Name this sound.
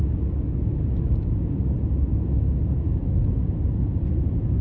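car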